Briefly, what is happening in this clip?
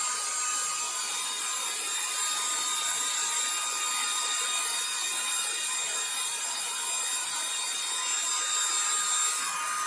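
Handheld hair dryer switched on, running with a steady rush of air and a high motor whine.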